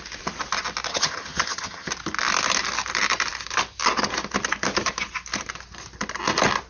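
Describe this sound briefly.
Irregular handling noise.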